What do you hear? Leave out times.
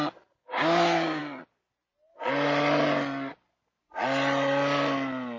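Moose grunting.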